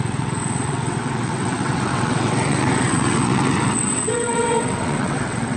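A motor vehicle's engine running past, with one short horn toot about four seconds in.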